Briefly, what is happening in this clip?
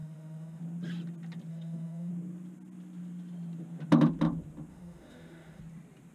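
Boat motor running steadily at low speed, a constant hum. Several sharp knocks and clatters on the aluminium boat as a bass is netted and landed.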